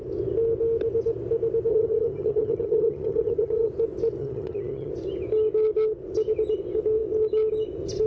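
Morse code (CW) tone from an Icom IC-705 transceiver, a single steady note keyed on and off in dots and dashes, with a short break about halfway before the keying resumes.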